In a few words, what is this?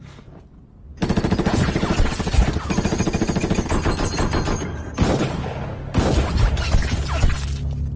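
submachine gun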